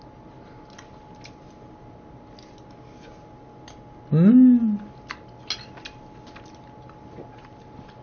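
Scattered light clicks of a metal spoon and eating sounds as a spoonful of rice and side dishes is taken and chewed. About halfway through comes a short hummed "mm" whose pitch rises then falls, the loudest sound, and a faint steady tone runs underneath.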